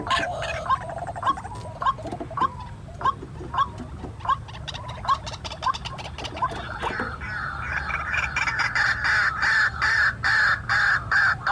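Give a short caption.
White-breasted waterhen calling.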